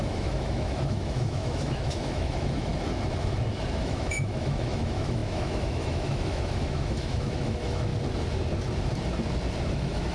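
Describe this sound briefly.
Metro-North commuter train running on elevated track, heard from inside the passenger car as a steady loud rumble with occasional clicks.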